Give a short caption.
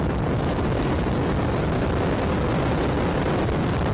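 Off-road race truck engine running hard at high revs, loud and steady.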